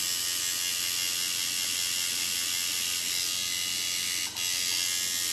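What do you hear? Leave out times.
Electric tattoo machine buzzing steadily as the needle works ink into skin. It stops briefly several times.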